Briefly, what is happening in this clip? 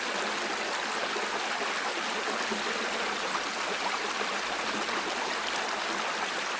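A stream running: a steady, even rush of water with little deep rumble and no separate splashes standing out.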